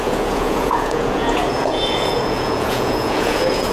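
Metal spoon stirring a paneer and sauce mixture in a steel bowl, with a few light clinks against the bowl over a steady background hum.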